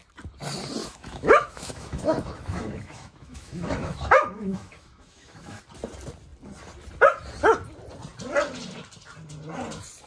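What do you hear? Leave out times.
Young pugs barking and growling while they play-fight.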